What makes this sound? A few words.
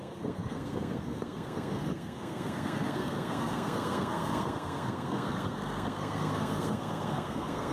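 wind noise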